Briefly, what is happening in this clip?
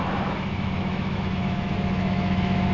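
Flatbed tow truck's engine idling with a steady low hum.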